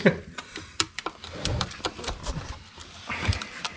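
Irregular light clicks and scrapes of a screwdriver and hand tools working on a dismantled UTV transmission case, several a second.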